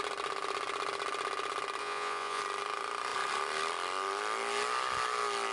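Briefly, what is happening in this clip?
Turbospoke bicycle exhaust on a spinning rear wheel: the spokes slap its twin-cylinder sound card and the pipe amplifies this into a steady, loud, motorbike-like buzz.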